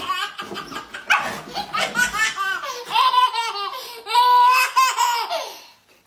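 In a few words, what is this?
baby laughter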